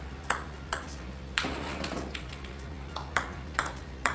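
Table tennis ball clicking on the table and off the racket during short stop returns played just over the net: a string of light, sharp clicks at about two a second, over a low steady hum.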